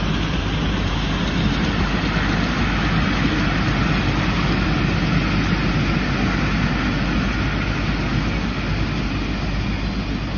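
Miniature ride-on railway train running on its track: a steady rumble and hiss that grows a little louder in the middle and eases off near the end.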